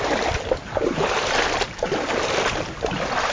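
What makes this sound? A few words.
water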